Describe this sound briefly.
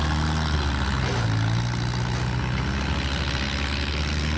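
Engines of several homemade tracked dump carriers running as they crawl past through a muddy rice field with loads of mud, their pitch slowly rising and falling.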